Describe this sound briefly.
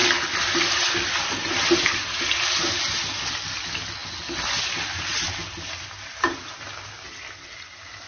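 Raw chicken pieces sizzling in hot oil in a nonstick kadai, the hiss slowly dying down.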